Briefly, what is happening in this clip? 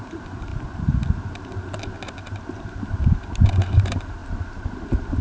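Underwater sound picked up by a camera submerged over a coral reef: scattered irregular clicks and crackles, with a few low thuds from water movement against the camera.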